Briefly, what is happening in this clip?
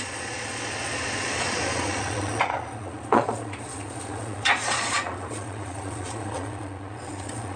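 Wood lathe motor running with a steady hum while a hand-held turning tool cuts a recess into the face of a spinning wooden disc. Several long stretches of cutting noise.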